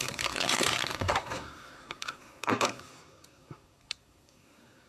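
A plastic Doritos chip bag crinkling as it is handled for about a second and a half, followed by a few sharp clicks and one loud crack a little under three seconds in, then only faint small clicks.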